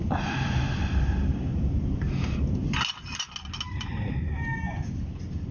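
A rooster crowing, one call starting just after the start and fainter calls after the middle. About three seconds in, a quick cluster of sharp clicks, the loudest moment.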